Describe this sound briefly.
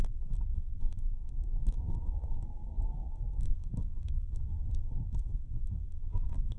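Close binaural ear-licking: many wet tongue and mouth clicks and smacks against the ear of a microphone, over a continuous low rumble.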